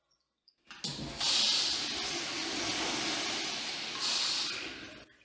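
Urinal in a tiled public restroom flushing: a rush of water starts about half a second in, holds steady with a second surge near the end, then dies away. The tiled room adds natural reverb.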